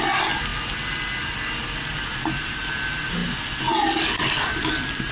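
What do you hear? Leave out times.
A metal spoon stirring and scraping through thick aloo baingan curry in a metal pan, over a steady low sizzle of oil.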